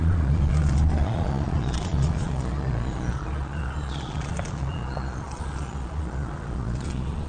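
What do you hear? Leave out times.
A small knife cutting pieces off a whole onion held in the hand.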